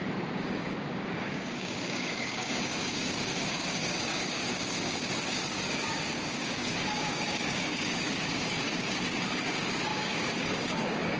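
Fountain jet splashing down into a shallow pool: a steady rush of falling water that comes in about one and a half seconds in.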